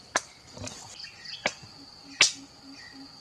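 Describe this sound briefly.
Dry wooden sticks snapping and breaking.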